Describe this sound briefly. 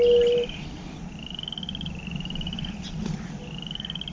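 Frogs calling at dusk.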